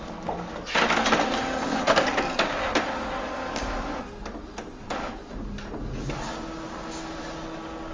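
Inkjet printer starting up about a second in and printing a page of text. It is loudest for the first few seconds, then runs more quietly and steadily.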